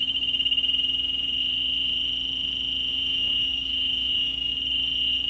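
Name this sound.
buzzer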